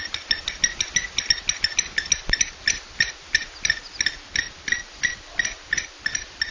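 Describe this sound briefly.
An animal calling at night.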